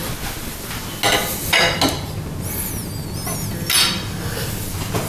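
Knives being handled on a granite countertop: three sharp clicks and knocks of blades and handles against the stone, then a louder knock about three and a half seconds in.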